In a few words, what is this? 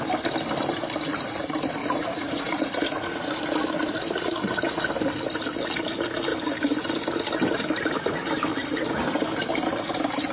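water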